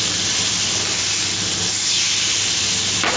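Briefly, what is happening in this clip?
Fillet steaks sizzling loudly on a hot ridged griddle pan, searing on the side just turned over.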